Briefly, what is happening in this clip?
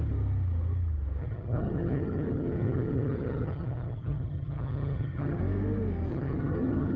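Can-Am Outlander ATV engine under hard throttle, its pitch rising and easing off several times as the quad accelerates, with a steady low rumble underneath.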